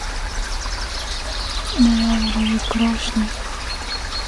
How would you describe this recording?
stream, spoken words, birds, steps